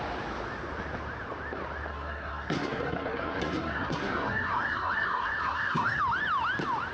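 Emergency vehicle siren in fast yelp mode: a rapid wail repeating about three times a second. It grows louder past the middle, then fades near the end. A few firework bangs sound over it.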